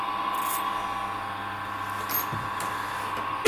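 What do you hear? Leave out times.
Workshop tool sounds: short, irregular bursts of hissing or scraping over a steady high hum.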